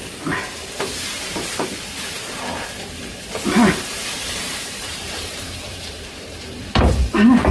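Food sizzling in a pan over a wood fire in a fireplace, a steady hiss, with one sharp knock about six and a half seconds in.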